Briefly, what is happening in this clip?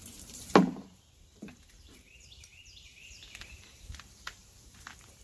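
Water dripping and a thin plastic water bottle being handled.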